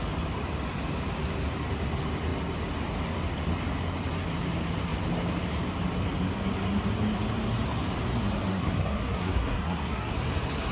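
Steady low rumble of distant road traffic. About halfway through, a passing vehicle's engine hum rises, then fades.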